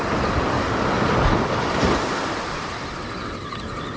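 Waves breaking and washing up a sand beach, a rush of surf that builds to a peak about one and a half seconds in, then eases off.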